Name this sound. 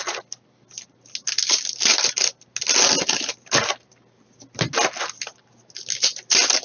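card pack wrapper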